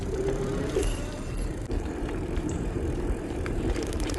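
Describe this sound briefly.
Bicycle being ridden on a trail: a steady rolling rumble with light rattling.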